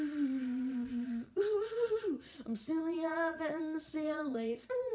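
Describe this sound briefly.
A voice humming a wordless tune unaccompanied, in held notes that slide downward at the ends of phrases.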